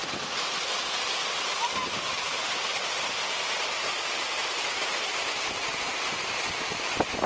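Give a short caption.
Steady rushing of a rocky stream's rapids and small cascades, white water running over stone ledges.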